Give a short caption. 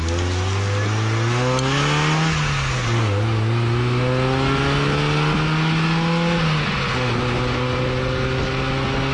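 Mazda Miata's four-cylinder engine heard at the tailpipe while driving, first through the stock exhaust.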